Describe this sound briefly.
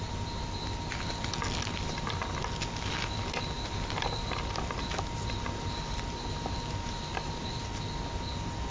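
Dry cornstarch clumps crumbled and crushed by hand.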